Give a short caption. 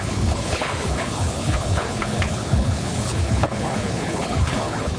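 Meat sizzling on a hot grill: a steady loud hiss, broken by a few sharp clicks.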